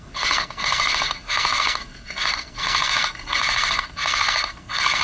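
Airsoft electric rifle, a JG G3 AEG, firing on full auto in about seven short bursts of rapid shots with brief pauses between them.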